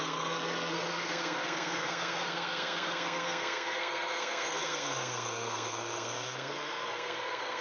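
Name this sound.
angle grinder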